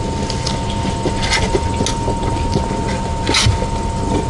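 Scattered light taps and clatters as kittens play in and around a blue plastic tub, with the loudest clatter about three and a half seconds in. Underneath runs a steady low rumble and a faint constant high whine.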